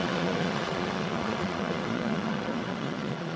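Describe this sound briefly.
Trenord DE 520-014 diesel-electric locomotive hauling two carriages past: its diesel engine runs steadily over the rumble of wheels on rail.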